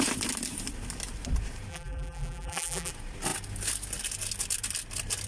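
Small clear plastic packets crinkling and rustling as they are handled and opened by hand, with irregular crackles and a few sharper clicks, the loudest just after the start.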